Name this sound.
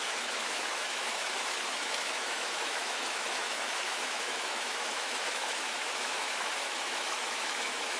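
stream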